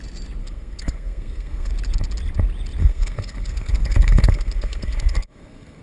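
Water slapping and splashing against a kayak hull, with irregular clicks and knocks over a low wind rumble; about five seconds in it cuts to a faint steady hiss.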